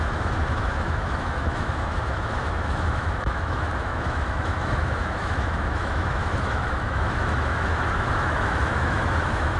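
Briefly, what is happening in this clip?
Steady tyre and road noise with a low rumble, heard inside a vehicle's cabin cruising at highway speed on concrete pavement.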